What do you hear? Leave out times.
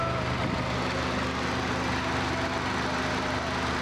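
Toyota Celica's four-cylinder engine idling steadily with its catless exhaust, after a misfire repair; it is running smoother and has thrown no codes yet.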